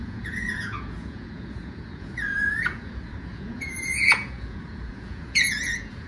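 Indian ringneck parakeet giving four short, high-pitched calls, spaced a second or two apart, the third the loudest.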